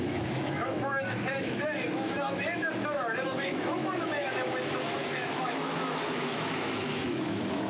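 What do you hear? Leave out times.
Pack of dirt-track modified race cars running at speed, their engines rising and falling in pitch as they rev through the turns and pass by.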